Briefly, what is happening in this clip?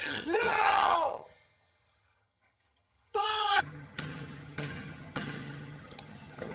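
Basketball bouncing again and again on a hardwood gym floor, with voices calling out during play.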